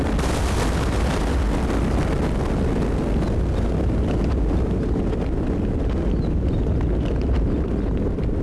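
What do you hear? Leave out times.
Thunder in a rainstorm.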